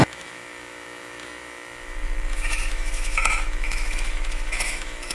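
Loud hiss of TV static that cuts off abruptly a moment in, leaving a faint steady electrical hum. About one and a half seconds in, a low electrical buzz starts, pulsing about a dozen times a second, with short bursts of crackling hiss, and it fades near the end.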